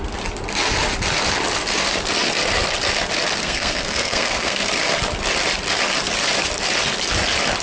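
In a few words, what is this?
candy wrapper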